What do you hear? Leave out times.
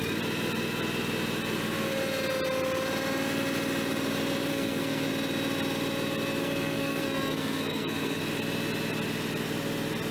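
John Deere X738 garden tractor's three-cylinder diesel engine running as the tractor drives forward off its mower deck.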